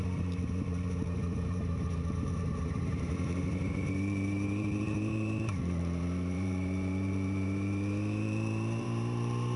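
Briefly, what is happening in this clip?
Motorcycle engine running under way, its pitch climbing and sinking slowly as the throttle opens and closes through the curves.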